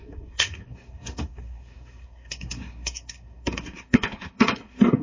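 A run of sharp plastic and metal clicks and knocks as a 9-volt battery is snapped into its clip and the preamp wiring and jack are handled, sparse at first and then coming thick and fast, with a few heavier knocks near the end.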